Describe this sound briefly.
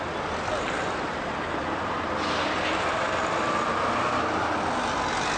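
City road traffic running steadily.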